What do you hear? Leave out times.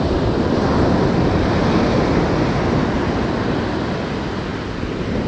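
Ocean surf breaking on a sandy beach, waves rushing up the shore and washing back.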